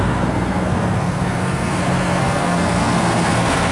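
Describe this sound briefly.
Tour bus diesel engine pulling as the bus climbs through a bend toward the listener, with road traffic noise.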